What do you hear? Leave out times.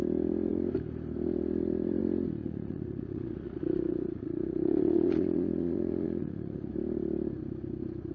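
Dirt bike engine running on and off the throttle while riding a rough jungle trail, its pitch rising and falling with each burst of power. There is some clatter and scraping from the bike over the rough ground.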